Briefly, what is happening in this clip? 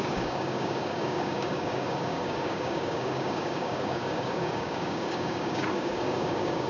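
A steady mechanical hum with scattered clicks and knocks of metal parts being handled as a mini lathe's drive motor is taken off.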